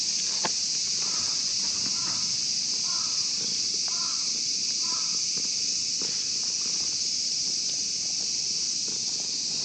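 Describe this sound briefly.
A steady, high-pitched chorus of summer insects buzzing without a break.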